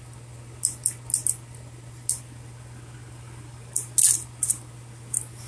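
Small, sharp clicks and taps of hard plastic Bakugan toy balls being handled, about ten of them at irregular spacing, the loudest a cluster a little before the end.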